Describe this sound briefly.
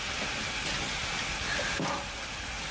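Steady rumbling noise of a wrecked train carriage.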